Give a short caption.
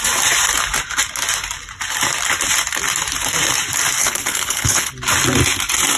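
Strips of small plastic bags of diamond painting drills crinkling and rustling as they are folded and pushed into a larger plastic bag, with the tiny acrylic drills inside shifting and clicking.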